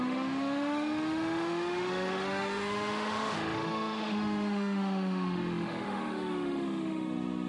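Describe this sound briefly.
C8 Corvette's 6.2 L LT2 V8 breathing through aftermarket headers and exhaust.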